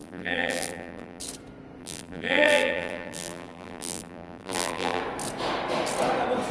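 A ratchet wrench clicking in repeated short strokes, about one every two-thirds of a second, as bolts in an engine bay are worked. The clicking turns busier and denser about two-thirds of the way through, with brief voices in between.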